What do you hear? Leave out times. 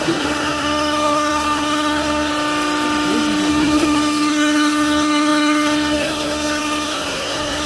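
Vertical clothes baler's hydraulic power unit running with a steady hum while its lifting chamber is raised off the finished bale.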